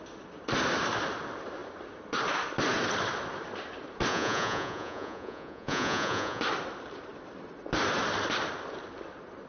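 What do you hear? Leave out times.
Aerial fireworks bursting overhead.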